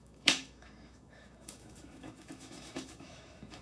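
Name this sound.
slime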